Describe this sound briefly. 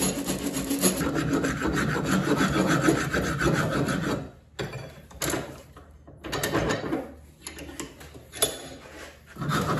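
Wood rasp scraping in rapid back-and-forth strokes along a wooden hatchet handle clamped in a vise, shaping it by hand.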